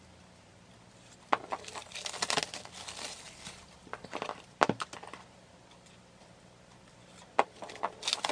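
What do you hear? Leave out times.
Plastic shrink wrap being torn and peeled off a boxed CD album: irregular crinkling and crackling in clusters, with a few sharper snaps.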